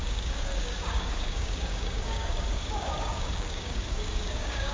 Soundscapes > Nature
20250906 20h10 Gergueil NW entrance (Pt 1 out of 2)- DJI3
Subject : Ambience recording at the NW entrance of Gregueil, during the early Brame season. Date YMD : 2025 September 06 around 20h10 Location : Gergueil 21410 Bourgogne-Franche-Comte Côte-d'Or France Hardware : Dji Mic 3 internal recording. Weather : Processing : Trimmed and normalised in Audacity.